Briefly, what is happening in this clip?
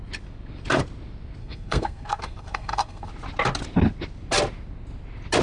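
Small metal parts, screws and hand tools clicking and clattering as they are handled and set down on a workbench, in irregular sharp knocks with a few louder ones.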